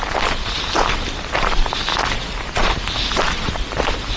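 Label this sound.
footsteps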